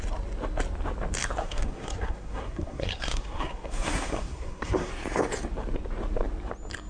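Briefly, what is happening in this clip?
Close-miked eating sounds of cream puffs with a crumbly topping: biting and chewing, heard as many small irregular mouth clicks.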